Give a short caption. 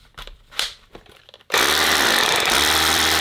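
Metabo cordless drill's motor running free without load: a short burst that spins down, a few clicks.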